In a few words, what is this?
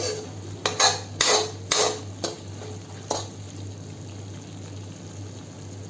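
ladle stirring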